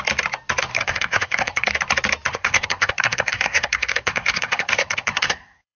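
Rapid computer-keyboard typing, a dense run of quick clicks that stops suddenly near the end.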